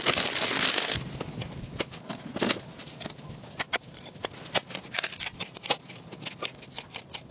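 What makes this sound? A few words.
plastic bag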